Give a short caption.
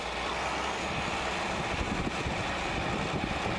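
John Deere 4630 tractor's turbocharged six-cylinder diesel engine running as the tractor drives past.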